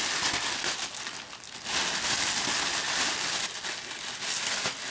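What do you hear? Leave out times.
Thin clear plastic cap crinkling as it is pulled on over conditioner-coated hair and adjusted by hand.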